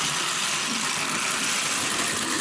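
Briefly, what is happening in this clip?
Battery-powered Plarail toy Shinkansen trains running on plastic track: a steady, high rattling clatter of small motors, gears and plastic wheels. It swells and fades as the trains come near and move away, with a few sharp clicks.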